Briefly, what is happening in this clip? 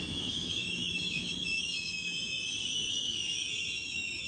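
Nathan K5LA five-chime air horn on a GE P42DC locomotive sounding several blasts.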